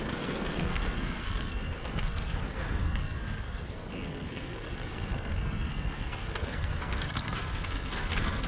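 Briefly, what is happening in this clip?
Mountain bike riding fast down a dirt and loose-rock singletrack: tyres rolling over the rough trail, the bike rattling over bumps, and wind buffeting the camera microphone.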